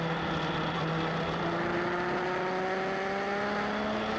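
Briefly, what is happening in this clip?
Yamaha Fazer 1000 inline-four motorcycle engine at speed on track, its revs rising and falling in long sweeps as the rider drives out of corners and rolls off into them.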